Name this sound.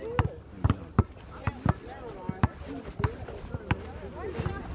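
basketball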